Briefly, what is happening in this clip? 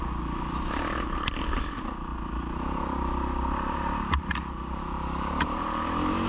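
Off-road motorcycle engines running, with the revs rising and falling several times over a steady low rumble.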